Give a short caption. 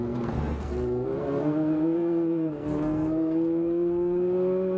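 Toyota Echo's 1.5-litre four-cylinder engine pulling hard, heard from inside the cabin.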